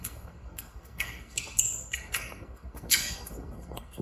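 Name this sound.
monkey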